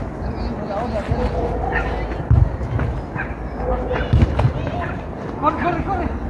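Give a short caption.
Players' voices calling and shouting across an outdoor football pitch, in two spells, with a few sharp thuds of a football being kicked.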